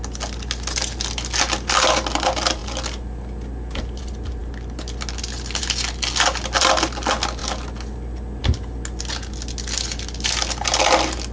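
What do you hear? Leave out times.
Foil trading-card packs being torn open and crinkled, with quick light clicking and flicking of cards being thumbed through, coming in irregular bursts with short pauses.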